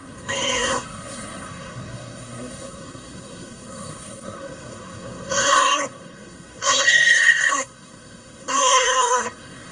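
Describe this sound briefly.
Baby kitten meowing.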